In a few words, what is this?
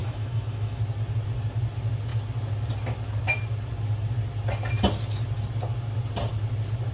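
food containers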